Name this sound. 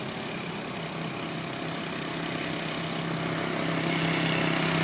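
road traffic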